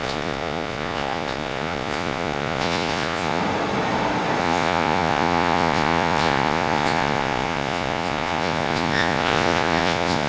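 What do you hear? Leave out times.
Freight train of container wagons rolling past, with the clickety-clack of wheels over the rail joints and a steady rolling rumble.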